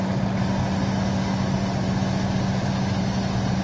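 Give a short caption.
1977 Gleaner M2 combine running steadily while harvesting soybeans: a continuous machine drone with a strong steady hum.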